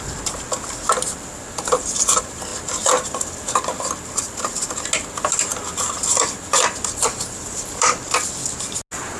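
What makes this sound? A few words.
printer parts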